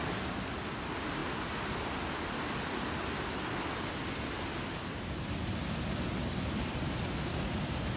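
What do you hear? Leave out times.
Whitewater cascades and a tall mountain waterfall running high with snowmelt: a steady, full rush of falling water, shifting slightly in tone a couple of times.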